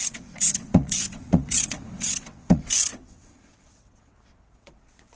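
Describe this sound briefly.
Hand ratchet wrench clicking in quick, even strokes as fasteners in a VW T4 1.9 TD engine bay are turned, with a few heavier knocks of metal.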